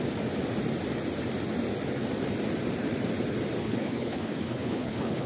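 Steady rush of fast, high-flowing river current close to the microphone.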